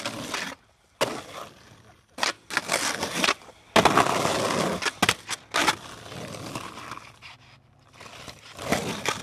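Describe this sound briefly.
Skateboard urethane wheels rolling on rough concrete and asphalt, with repeated sharp clacks and slaps of the board hitting and landing. The runs are broken by several abrupt breaks, and the last stretch is one long steady roll across asphalt.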